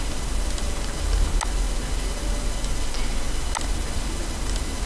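Two sharp computer mouse clicks about two seconds apart, over a faint low hum.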